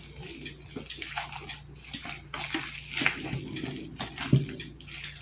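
Wet, irregular squelching and scraping of a spatula stirring raw ground sirloin with tomato paste and barbecue sauce in a crock pot.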